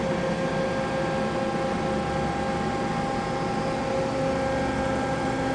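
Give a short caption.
Okuma Crown L1420 CNC turning center running with its hydraulic pump on: a steady machine hum with several constant whining tones.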